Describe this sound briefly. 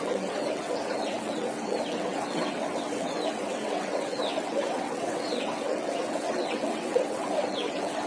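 Birds chirping.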